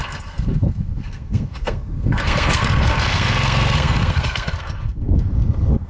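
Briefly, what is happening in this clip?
Small single-cylinder gasoline engine on a pressure washer being pull-started: a few quick recoil pulls.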